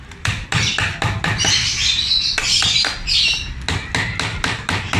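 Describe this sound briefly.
A mallet striking a wood chisel into bantigue deadwood, carving the bonsai's trunk.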